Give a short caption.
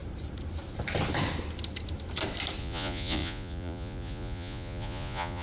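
Packing tape being peeled off an HP DesignJet T830 plotter, with irregular clicks, knocks and short ripping sounds as its plastic panels are handled.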